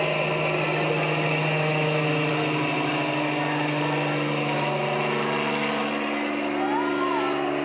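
Several people droning and buzzing with their voices at once, imitating engines. Each holds a long, steady note at its own pitch, and one voice swoops up and down near the end.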